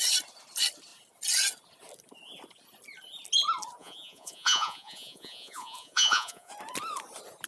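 Hand milking a cow into a steel pail: jets of milk squirting into the pail in short spurts, a few at a time with pauses between, mixed with small high chirps and squeaks.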